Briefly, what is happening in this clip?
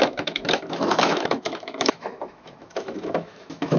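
Cardboard toy box and its clear plastic inner tray being handled and opened: a series of rubbing and scraping strokes.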